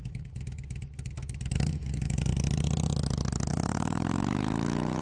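Motorcycle engine running with a rapid pulsing beat. It gets louder about one and a half seconds in, and its pitch climbs steadily through the second half as it revs up.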